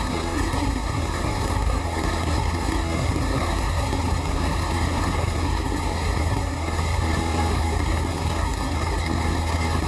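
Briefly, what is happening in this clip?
Flight Design CTLS light aircraft's Rotax 912 four-cylinder engine and propeller running steadily at full power through the climb-out after takeoff, heard as a loud, even drone inside the cockpit.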